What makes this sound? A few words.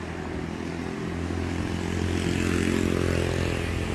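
vehicle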